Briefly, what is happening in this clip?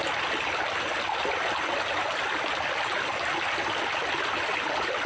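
Small, muddy forest creek running steadily over a shallow rocky bed, an even rushing and babbling of water.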